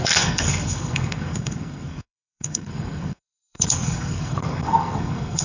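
Scattered clicks at a computer's mouse and keyboard, the loudest just under half a second in, over a faint low hum. The sound cuts out to dead silence twice in between.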